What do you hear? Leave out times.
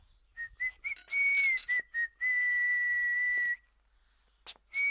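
A person whistling a tune in phrases of quick short notes and a few held ones, with short pauses between phrases.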